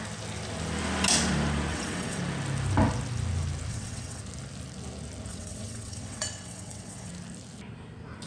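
Duck pieces in a reduced coconut-water braising sauce sizzling in a metal wok, the sound slowly dying down because the stove has just been turned off. Two sharp knocks come about one and three seconds in.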